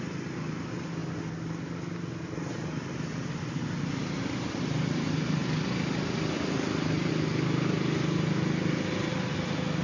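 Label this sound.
engine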